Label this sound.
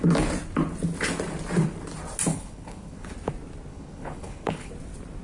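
cats in box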